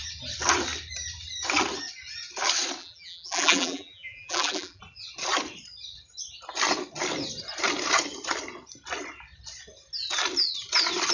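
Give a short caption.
Hand-milking of a cow.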